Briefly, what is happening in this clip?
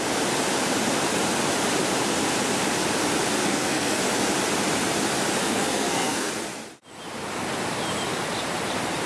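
River water rushing over boulders.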